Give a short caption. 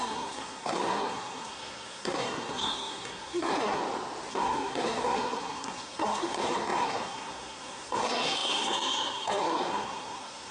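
A tennis ball struck by racket and bouncing on an indoor hard court.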